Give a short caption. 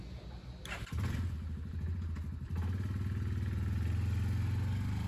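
Four-wheeler (ATV) engine pulling away and running steadily as it tows a loaded trailer.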